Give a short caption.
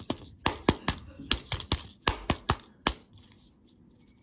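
Printed wrapper on a surprise-egg lollipop capsule crinkling and tearing as fingers peel it off. The crackling comes in several bursts with short pauses between.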